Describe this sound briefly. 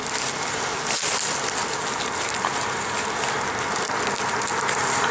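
Hand-digging in rocky soil with a digging tool and gloved hands: scattered scrapes, crunches and sharp clicks of the blade and fingers against dirt and stones.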